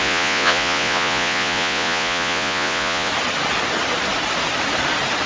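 Waterfall water rushing in a steady, even roar, with a brief click about half a second in.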